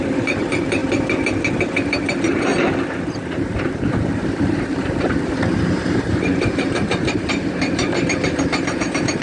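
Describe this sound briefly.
Caterpillar 336 hydraulic excavator's diesel engine running under load as it digs and loads a truck, its throb pulsing stronger and weaker.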